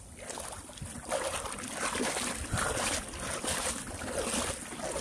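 Water sloshing and splashing around a small fishing boat: quiet at first, then a run of short, uneven splashes from about a second in.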